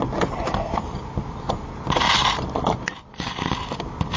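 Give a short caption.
Steel bolt cutters worked against a garage-door padlock hasp, giving irregular metallic clicks, knocks and scrapes as the jaws are set and squeezed without cutting through, with a few louder scraping bursts.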